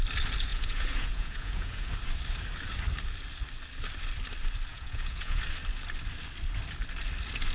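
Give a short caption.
Mountain bike riding over a rough dirt singletrack: a steady rush of tyres on dirt and wind on the microphone, with many small clicks and knocks from the bike rattling over rocks.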